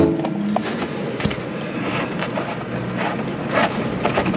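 Light handling noise, faint clicks and rubbing, as a plastic anti-siphon valve on a boat's engine exhaust line is worked loose by hand, over a steady low rumble.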